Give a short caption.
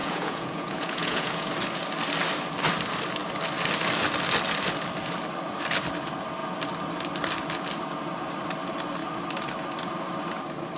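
Wood pellets poured into a pellet smoker grill's hopper, a dense clatter of many small hard pellets coming in spells. Under it the grill's fan hums steadily, still running on the shutdown cycle.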